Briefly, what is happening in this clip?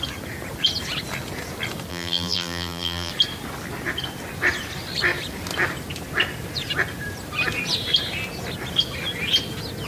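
A flock of small songbirds, mostly house sparrows, chirping: a continual run of short, sharp chirps and downslurred calls.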